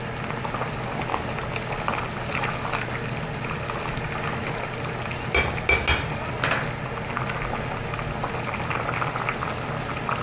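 Pork sinigang broth boiling steadily in a stainless-steel pot, bubbling under a low steady hum. About five and a half seconds in come three sharp clicks of a plastic ladle knocking against the pot.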